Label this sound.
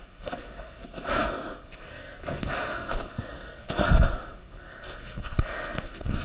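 sniffing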